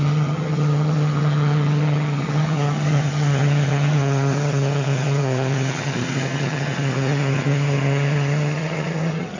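Dodge Ram's Cummins turbo-diesel engine running with a steady droning note. Its pitch sags slightly in the middle and rises again near the end as the truck is lined up and hooked to the pulling sled.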